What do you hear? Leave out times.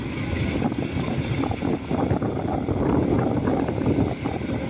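Thai-built 105 rice combine harvester running as it cuts and threshes rice, its engine and threshing machinery making a steady, low mechanical noise.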